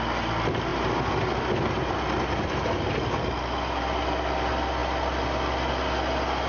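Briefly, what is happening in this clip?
Kubota tractor's diesel engine working steadily under load as its winged Arctic poly plow pushes a large pile of wet, heavy snow, the engine note shifting a couple of times along the way.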